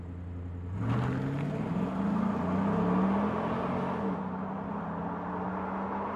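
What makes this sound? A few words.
car engine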